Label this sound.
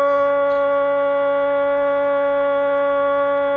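commentator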